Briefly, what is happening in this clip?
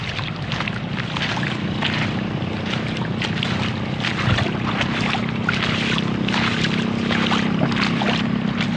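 Shallow river water running and splashing around wading feet, over a steady low hum.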